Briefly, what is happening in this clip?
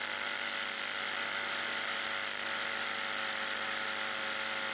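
Over-volted blender universal motor running free at high speed, a steady whine over a hiss, its brushes sparking at the commutator.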